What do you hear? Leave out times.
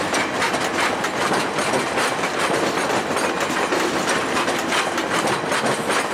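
A VIA Rail passenger train pulling out behind a GE P42 diesel locomotive.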